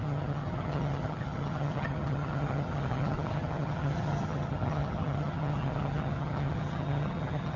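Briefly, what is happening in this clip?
Scania N94UB Omnidekka double-decker bus heard from inside the passenger saloon while driving: a steady low engine drone with tyre and road noise and cabin rattles.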